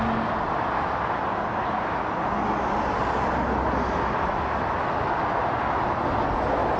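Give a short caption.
Steady motorway traffic: the continuous tyre and engine noise of cars and articulated lorries travelling at speed, with a faint engine hum underneath.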